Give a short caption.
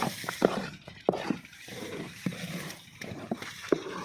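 Thick, cooling jaggery being worked with a flat scraper in a shallow tray, stirred so that it grains into powdered jaggery sugar (shakkar).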